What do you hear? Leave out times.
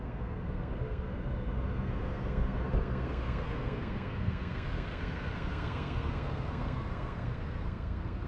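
Road traffic on a wide city street: a steady rumble of car engines and tyres passing.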